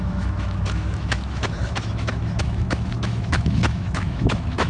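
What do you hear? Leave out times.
Quick, repeated footfalls of people running on the ground, with faint distant voices calling, over a low rumble.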